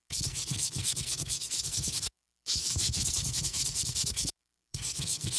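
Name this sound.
scraping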